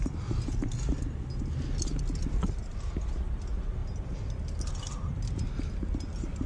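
Rumbling wind buffeting the climber's camera microphone, with many short metallic clinks and scrapes of climbing gear and of hands and shoes moving on granite.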